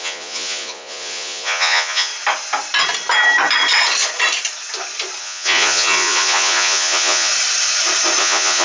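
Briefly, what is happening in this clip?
Kitchen sounds.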